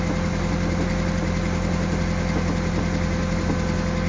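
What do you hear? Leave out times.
A Mobile Dimension sawmill's engine idling steadily with an even, unchanging drone, not under load from a cut.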